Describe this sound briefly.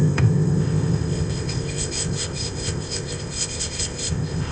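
A paintbrush clicking and scrubbing against a plastic watercolor palette.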